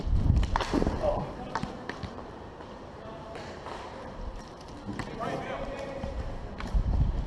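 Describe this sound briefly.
Roller hockey play heard close up: sticks and puck clacking in many sharp knocks over the rink noise, with players shouting now and then.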